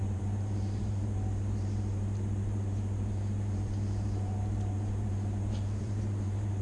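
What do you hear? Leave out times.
A steady low machine hum.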